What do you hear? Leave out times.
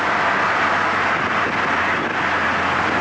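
Steady road traffic noise of cars on a busy multi-lane road, heard from a moving car.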